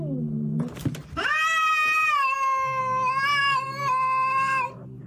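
Ginger domestic cat yowling at another cat in a standoff, an aggressive warning cry. A short falling cry and a brief knock come first, then one long drawn-out yowl of about three and a half seconds that ends shortly before the close, with a low growl underneath.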